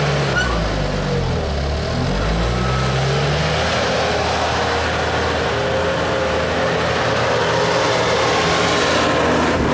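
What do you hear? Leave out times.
Bobcat S220 skid-steer loader's diesel engine running hard as it digs a bucket of dirt and lifts it over a dump truck's bed.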